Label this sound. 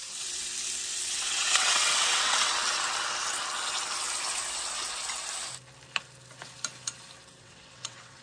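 frying food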